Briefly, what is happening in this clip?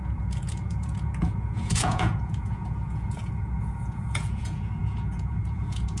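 Choux pastry dough being scraped out of a stainless-steel pot into a piping bag: scattered soft clicks and scrapes of metal.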